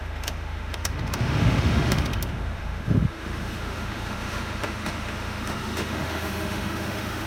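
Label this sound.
car engine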